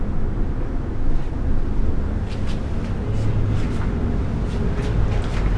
room, Novigrad, Croatia - wind instrument
room as wind instrument, with my soft contribution while opening/closing the doors, steps and thunder
12 September 2012